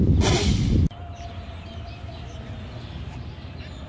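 Wind buffeting the microphone with a short hissing burst about half a second in; the sound cuts off abruptly about a second in to a much quieter outdoor background.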